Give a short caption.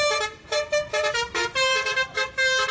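A quick tune played on a horn: a fast run of short, bright honking notes that step up and down in pitch with brief gaps between them.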